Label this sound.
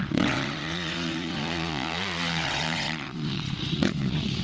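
dirt bike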